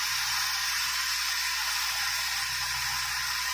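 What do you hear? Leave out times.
Loud steady hiss and gush of water and rock slurry blasting out of a borewell around the drill rod, driven by the drilling rig's compressed air.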